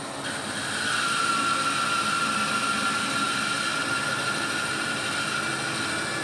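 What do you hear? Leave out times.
Laguna bandsaw ripping a log lengthwise into lumber.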